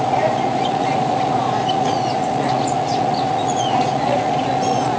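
Small songbirds chirping and whistling in the trees: many short, quick calls in a scattered chorus, over a steady faint hum.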